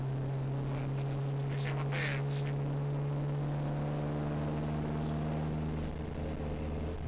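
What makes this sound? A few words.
car engine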